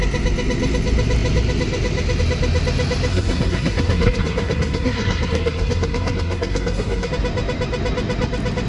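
City street traffic rumbling, with a pedestrian crossing signal beeping rapidly and steadily.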